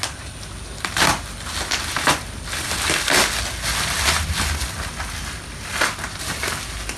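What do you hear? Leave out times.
A parcel's taped black plastic wrapping being torn open and pulled apart by hand: irregular crinkling with sharp rips.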